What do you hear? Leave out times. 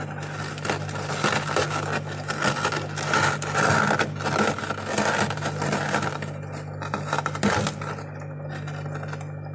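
Fingers scraping and breaking off thick freezer frost.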